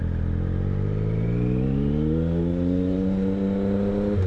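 Triumph Speed Triple's 1050 cc three-cylinder engine pulling hard under acceleration, its pitch climbing steadily, with a short break near the end as it shifts up a gear.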